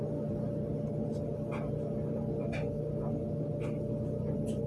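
Fingers handling a small ring, making a handful of faint, irregular clicks and rustles over a steady low hum.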